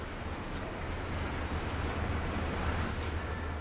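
Steady low rumble with a hiss over it, swelling slightly through the middle and dropping away near the end.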